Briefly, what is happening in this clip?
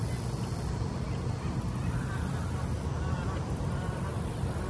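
Outdoor background.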